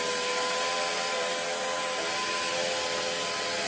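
Upright vacuum cleaner running steadily on carpet, a motor whine over a rushing air noise, the whine wavering slightly in pitch as it is pushed along.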